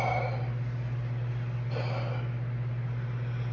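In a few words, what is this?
breathing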